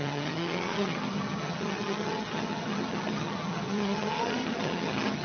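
Ferrari 430 GT2 race car's V8 engine heard from inside the cockpit, running hard under racing acceleration. Its pitch rises and drops back several times as it goes through the gears.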